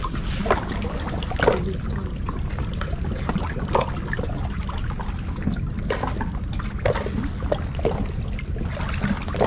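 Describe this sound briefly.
Small sea waves lapping and gurgling among shoreline rocks, with many irregular little splashes and trickles over a steady low rumble.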